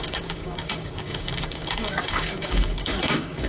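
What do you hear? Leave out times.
Typing on a computer keyboard: irregular light clicks.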